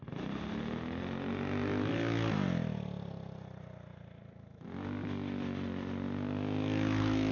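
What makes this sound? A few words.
go-kart engine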